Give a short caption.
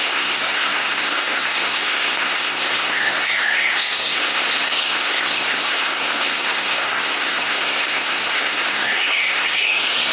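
Steady trickling-stream water ambience.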